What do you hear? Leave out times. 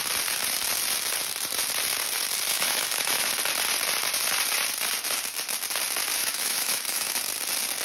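Ground firework fountain going off.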